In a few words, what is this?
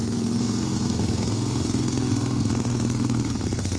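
motorcycle engine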